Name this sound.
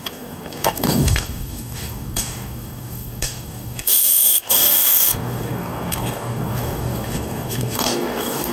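power tool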